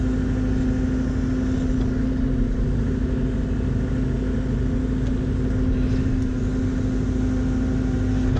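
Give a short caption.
John Deere 85G excavator's diesel engine running at a steady throttle, heard from inside the cab, while the arm and bucket dig soil; a constant hum holds the same pitch throughout, with small swells in level.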